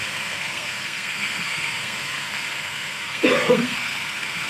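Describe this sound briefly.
Potato slices frying in oil in a metal pot, a steady sizzle, as chopped fenugreek leaves are stirred in. A metal spoon knocks and scrapes against the pot a few times.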